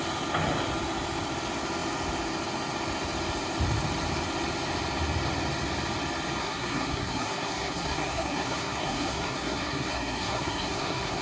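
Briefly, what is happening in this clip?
Wheel loader's diesel engine running steadily while it works.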